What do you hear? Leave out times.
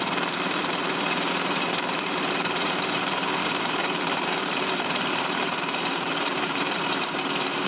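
Wilesco D-20 miniature steam engine running and driving belt-driven line shafting and toy workshop machines.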